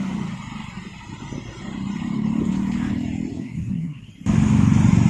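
Motor-vehicle traffic: car and motorbike engines running at low speed. About four seconds in, it suddenly gets louder with the fast pulsing of a close motorbike engine.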